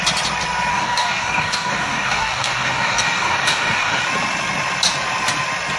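A wire whisk clinking now and then against a stainless steel mixing bowl as slaw is stirred, with a sharper clink about five seconds in. Under it runs a steady mechanical hum.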